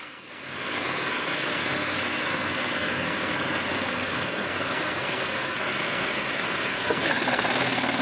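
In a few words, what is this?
woodworking machine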